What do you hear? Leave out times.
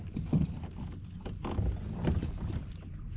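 Water sloshing and slapping against a kayak's hull, with irregular knocks and a low rumble of wind on the microphone.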